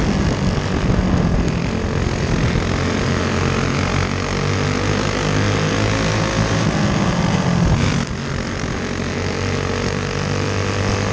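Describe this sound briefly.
Racing go-kart engine heard on board at race pace.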